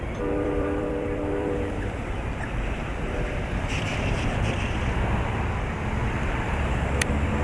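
Steady low rumble of wind and passing-train or traffic noise on the microphone, with a short chord from a horn about half a second in that lasts about a second and a half. Near the end the sound cuts abruptly to the repeated ringing of a grade-crossing bell.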